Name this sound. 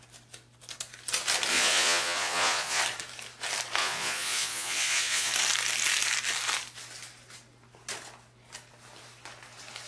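paper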